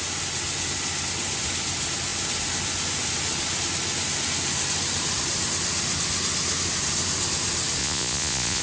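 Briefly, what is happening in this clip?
Steady machinery noise of a tractor engine running alongside augers and a homemade rotary grain cleaner, with shelled corn pouring through the turning screen as a continuous hiss.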